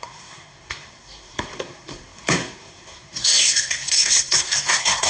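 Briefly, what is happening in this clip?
Metal spoon beating eggs in a stainless steel bowl. A few separate knocks come first.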